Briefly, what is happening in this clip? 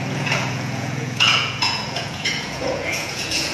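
Scattered light clicks and knocks.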